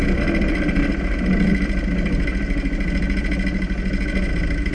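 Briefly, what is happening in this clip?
ATV engine running under way.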